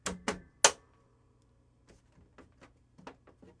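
Brittle, aged plastic case of a Power Macintosh all-in-one cracking and clicking as it is handled: three sharp cracks in the first second, the last the loudest, then a few faint clicks.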